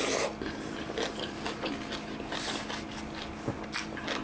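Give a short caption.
Eating sounds: chewing and crunching boiled fiddlehead fern and green mango salad.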